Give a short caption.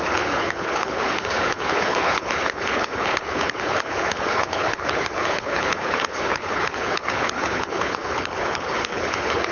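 Prolonged applause from a large audience: dense, steady clapping.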